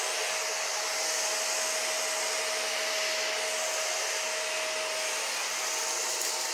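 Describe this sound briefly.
Shark Duo Slim upright vacuum running steadily on a hardwood floor: a rushing hiss of air with a steady motor whine.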